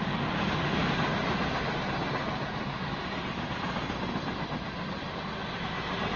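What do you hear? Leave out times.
Freight train cars (double-stack well cars and tank cars) rolling past: a steady rumble of steel wheels on the rails with a clickety-clack over the rail joints.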